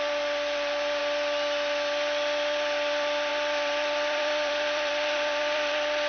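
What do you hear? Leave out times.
Sports commentator's long goal cry, one 'gooool' held at a single steady high pitch, over a stadium crowd cheering.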